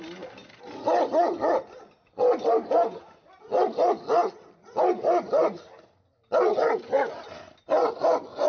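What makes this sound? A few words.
dog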